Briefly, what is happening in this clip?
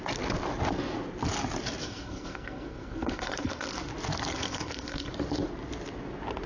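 Trading-card packaging being torn open and crinkled by hand: an irregular run of sharp crackles and rustles.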